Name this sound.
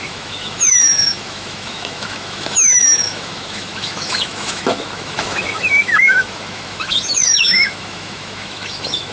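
bird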